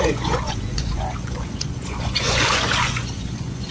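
Water sloshing and splashing as people wade waist-deep through a muddy pond, with a louder splash about two and a half seconds in.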